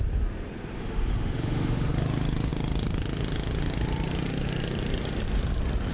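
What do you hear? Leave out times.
Small motorcycles and scooters riding past on a road, engines running, over a loud, rough low rumble.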